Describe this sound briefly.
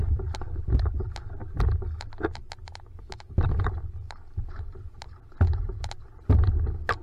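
Va'a outrigger canoe being paddled: water splashing and rushing with each stroke, with many sharp knocks and a strong low rumble that swells and fades throughout.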